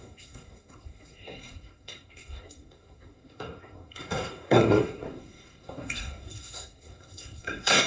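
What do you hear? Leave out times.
Fork and chopsticks clicking against ceramic dinner plates while eating. The clicks are scattered and soft.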